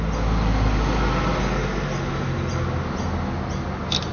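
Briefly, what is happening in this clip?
Handling noise at a workbench.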